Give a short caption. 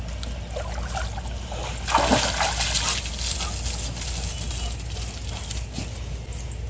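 Swimming-pool water sloshing and trickling around a dog standing in the shallow end at the pool steps.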